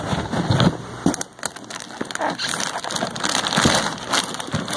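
Clear plastic packaging crinkling and rustling as hands handle it, with scattered light clicks; busiest in the middle stretch.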